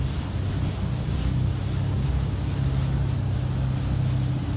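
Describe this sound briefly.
Motor yacht cruising past with water rushing and wind on the microphone, and a faint beep repeating.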